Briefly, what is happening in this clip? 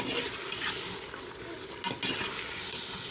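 Beef sizzling as it fries in oil in an aluminium pressure-cooker pot, with a steel ladle scraping and knocking against the pot in repeated spells of stirring.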